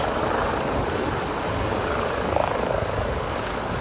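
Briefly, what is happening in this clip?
Helicopter rotors and engine running steadily as it hovers low to land, churning up dust.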